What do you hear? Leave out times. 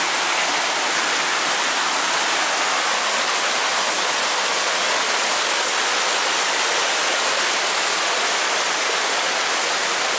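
Mountain stream rushing over rocks in small cascades, a steady rush of water.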